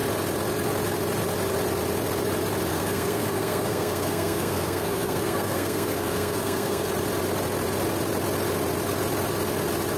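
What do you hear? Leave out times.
Jiangdong 8 hp single-cylinder diesel engine running steadily under load, driving a belt-driven coffee mill that is grinding dried coffee beans. The engine and mill make one even, unbroken mechanical din.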